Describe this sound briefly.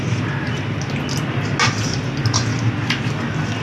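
Plastic spoon knocking and scraping against a stainless steel bowl while stirring raw meat chops in a thick wet marinade, with irregular clacks and wet squelching over a steady low hum.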